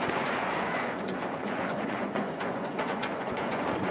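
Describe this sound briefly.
Roller coaster train climbing its lift hill: a steady mechanical rattle of the lift with many irregular sharp clicks.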